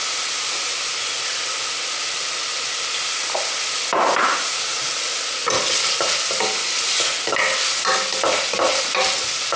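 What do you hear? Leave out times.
Chopped onions frying in a stainless steel pot with a steady sizzle, while a spoon stirs them and knocks and scrapes against the pot many times.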